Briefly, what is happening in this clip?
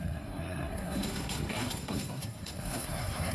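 Automated side-loader garbage truck working its mechanical arm: the diesel engine revs up and down with a whine that rises and falls several times as the hydraulic arm grabs, lifts and tips the plastic recycling bins, with scattered knocks.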